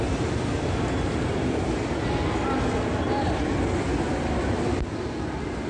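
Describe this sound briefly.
Indoor mall ambience: the steady rumble of a running escalator under a murmur of voices from a busy food court.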